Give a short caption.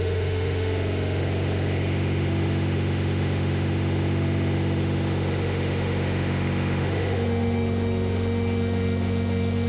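Trailmaster Challenger 300 go-kart engine running fast and steady on its newly fitted, not yet adjusted replacement carburetor, staying running instead of dying.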